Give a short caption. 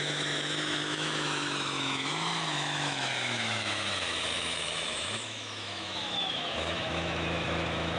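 Turbocharged diesel engine of a John Deere pulling tractor running at full power under the sled's load, its pitch sagging slowly as the pull goes on.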